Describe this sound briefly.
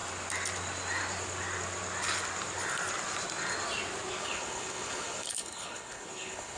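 Outdoor ambience with a steady high whine and scattered short clicks.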